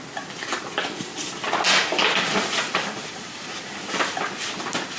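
Paper rustling and crinkling as a large manila envelope is opened and papers are slid out of it, with one sharp click about one and a half seconds in.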